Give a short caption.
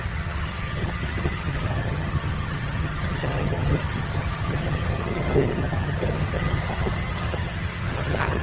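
Jeep Wrangler JL crawling over a rocky off-road trail: the engine runs low and steady while the tyres grind over loose rock.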